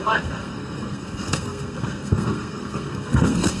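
Sharp thuds of strikes landing in a Muay Thai bout, a few faint ones, then two louder ones close together near the end, the last of them a round kick to the ribs. Under them runs the quiet hum of a near-empty arena.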